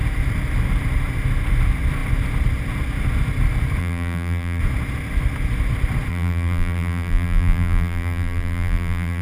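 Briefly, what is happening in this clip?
Honda CBR250R's single-cylinder engine cruising steadily, mixed with the rush of wind as the motorcycle rides along.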